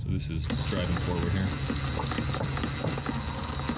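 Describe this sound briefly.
Lexus IS300 M85 Torsen differential, cover off, its ring and pinion gears spun gently by a power tool on the pinion.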